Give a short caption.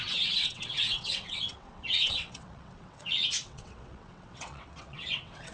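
Domestic canaries chirping and tweeting in their cage, short high chirps coming in quick runs with a few sliding notes.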